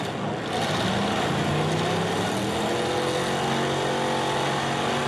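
Demolition derby cars' engines revving hard together over dense engine noise; their pitch climbs and then holds high through the second half.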